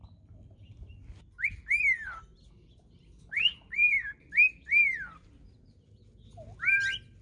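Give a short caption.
Cockatiels whistling.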